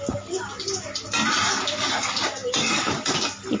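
Metal slotted spoon stirring and scraping chicken around a metal pan, with the food sizzling as it fries. Irregular scrapes, with louder ones about a second in and twice near three seconds.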